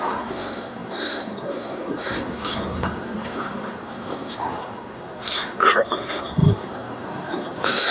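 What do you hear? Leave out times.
Hard, forceful breathing of a man straining through cable chest flyes taken to failure.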